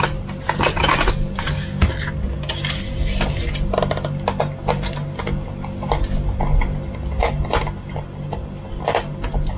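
Scattered sharp plastic clicks and taps from handling a pistol-grip RC boat transmitter and undoing its battery-cover screw with a small screwdriver; a few louder clicks near the end.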